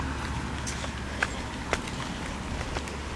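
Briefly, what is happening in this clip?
Footsteps of people walking on a paved path: a few light, irregularly spaced clicks over a steady outdoor hiss and low rumble.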